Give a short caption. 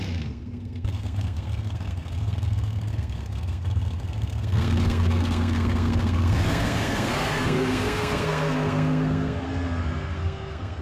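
Drag racing cars accelerating hard, engines revving up in rising sweeps that step as they change gear, several times over.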